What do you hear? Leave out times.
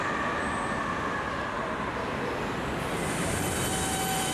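R142A subway trains running on elevated steel track: a steady rumble and clatter of wheels on rails.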